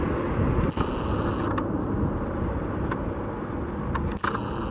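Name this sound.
jet airliner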